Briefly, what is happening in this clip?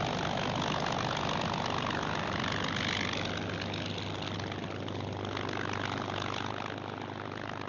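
Highly modified Rolls-Royce Merlin V12 of a P-51D Mustang air racer running at low power as the plane taxis, heard from outside.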